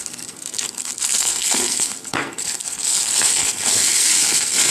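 Plastic bubble wrap crinkling and crackling as it is pulled off a puzzle by hand, growing louder about three seconds in.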